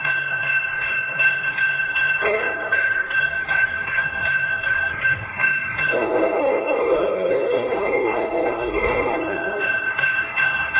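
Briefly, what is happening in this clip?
A Pacific Surfliner cab car's K5LA five-chime air horn sounding a crossing signal as the train approaches.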